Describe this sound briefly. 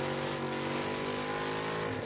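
A burnout car's engine idling with a rough rumble.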